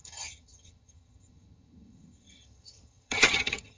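Hands handling the speaker's plastic baffle and grille: faint scratching, then a louder scratchy rubbing for under a second about three and a half seconds in.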